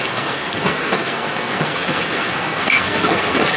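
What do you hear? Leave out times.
A 750 mm narrow-gauge steam train, a Saxon IV K locomotive with coaches, passes close by, getting louder as it comes up. Its wheels squeal in a steady high tone and rail joints click.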